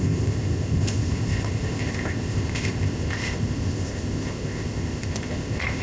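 Steady low room hum with faint scattered ticks and scrapes, and one sharper click about five and a half seconds in.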